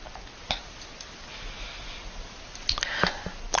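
A few clicks of a computer mouse over quiet room tone: faint ones about a second in, and one sharper click about three seconds in.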